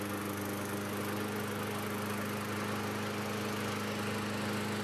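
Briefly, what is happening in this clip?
Petrol lawnmower engine running after a cold start.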